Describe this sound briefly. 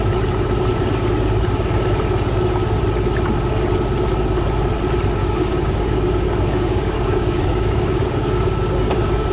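A boat's engine running steadily, heard on board: a constant low drone with a thin, steady whine above it.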